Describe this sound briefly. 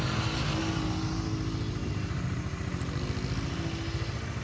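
Small engines of a child's mini dirt bike and a nearby ATV running together, their pitch rising and falling as the throttle is eased on and off.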